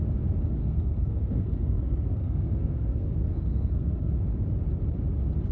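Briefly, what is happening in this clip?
Steady low rumble of an Airbus A350-900 airliner's Rolls-Royce Trent XWB engines and airflow during the descent to land.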